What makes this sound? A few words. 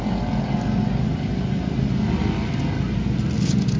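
motor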